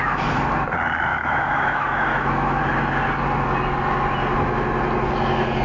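Steady mechanical drone, like a vehicle engine running, with a constant low hum.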